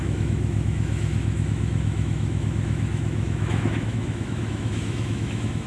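Steady low rumble of a car ferry's diesel engine running.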